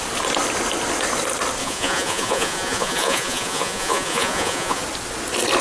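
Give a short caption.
Spatula stirring egg yolks in a stainless steel bowl, with small irregular taps and scrapes against the bowl, as hot milk is poured in slowly to temper the eggs.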